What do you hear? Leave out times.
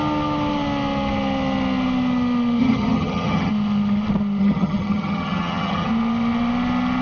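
BMW S1000RR inline-four engine heard onboard at track speed over constant wind rush.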